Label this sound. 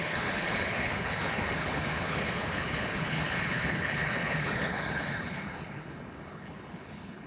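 train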